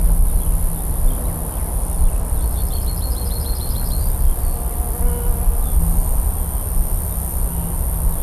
Florac, Dolmen de la Pierre Plate